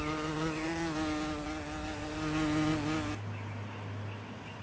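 A flying insect buzzing steadily near the microphone, its pitch wavering slightly. It cuts off abruptly about three and a half seconds in, leaving a low steady hum.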